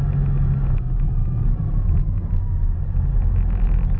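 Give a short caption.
Motorcycle engine running on the move.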